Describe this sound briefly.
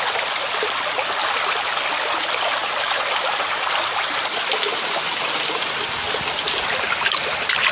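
Shallow rocky stream babbling steadily.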